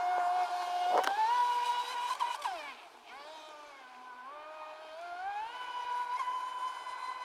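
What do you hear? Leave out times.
Electric RC powerboat (MHZ Lizard) with a KB 45-77 brushless motor on a 6S pack, running at speed: a high motor whine that rises and falls in pitch with throttle and turns.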